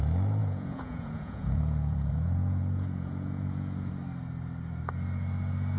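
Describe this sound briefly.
Engine of a custom-built off-road truck on oversized tyres, revving up and down again and again as it is driven slowly over snow and mud.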